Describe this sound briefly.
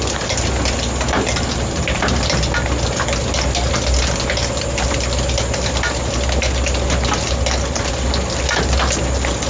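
Rain dripping: irregular sharp ticks and taps of drops landing on surfaces, scattered through, over a steady low hum.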